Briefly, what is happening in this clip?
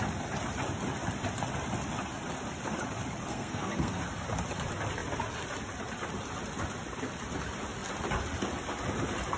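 Heavy hail and rain pelting down: a dense, steady hiss made of many small impacts.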